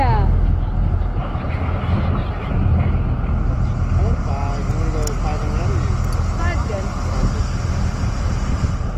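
Steady low rumble of a boat's engine running, with wind on the microphone.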